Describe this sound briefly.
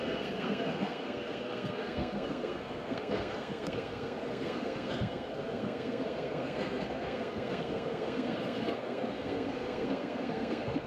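R32 subway train running through a tunnel.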